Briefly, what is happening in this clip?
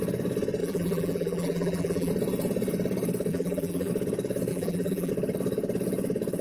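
Engine of the vehicle being ridden in, running at a steady speed with a constant-pitched drone and road noise, heard from on board while driving.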